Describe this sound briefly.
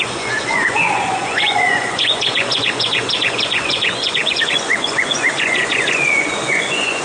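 Jungle birds chirping and calling throughout.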